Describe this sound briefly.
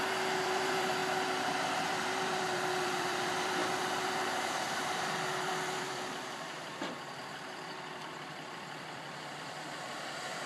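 Massey Ferguson 7624 tractor's six-cylinder diesel engine running steadily while the silage wagon's box is raised for tipping.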